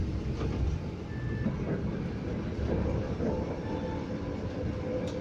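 Steady running noise heard inside a moving Scania coach: the engine running under way with a low road rumble and a few faint steady engine tones.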